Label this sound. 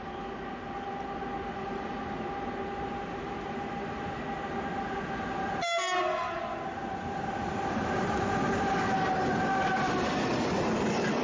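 freight train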